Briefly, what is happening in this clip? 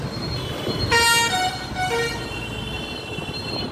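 Road traffic heard from a moving motorcycle, a steady rumble of engines and tyres.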